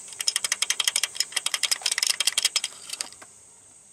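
A small hand tool scraping and tapping against the engine block as it probes a sludge-filmed coolant passage in the deck: a quick, irregular run of metallic clicks for about four seconds that stops near the end.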